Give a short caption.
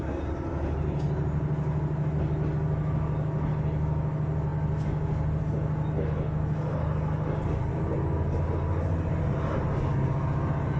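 Inside a passenger train carriage, the train running steadily along the track: a constant rumble of wheels on rail.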